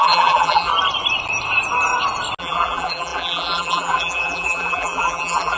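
A chorus of birds chirping and calling, many short whistled notes overlapping, loudest in the first second.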